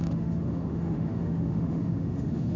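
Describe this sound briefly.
Inside the cabin of an Airbus A330-200 during takeoff: its GE CF6-80E1 turbofan engines run at takeoff power through liftoff and the initial climb, a steady loud rush of engine and air noise over a constant low hum.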